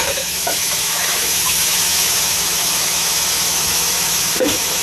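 Kitchen tap water running steadily into the sink, with a few clicks and knocks of plastic dishes being handled and set into the drying rack, the loudest knock near the end.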